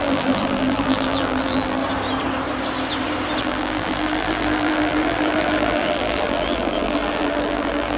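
Short, falling bird chirps, several early and a few more later, over a steady hum and rumbling outdoor noise.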